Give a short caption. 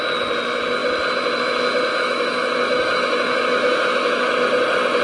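Radio-controlled scale model of a Volvo A45G articulated dump truck running and driving.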